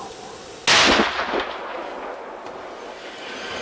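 One loud, sharp crack about a second in, dying away over about half a second: a bow shot loosed at a sika buck feeding at a game feeder. A low steady outdoor hiss runs under it.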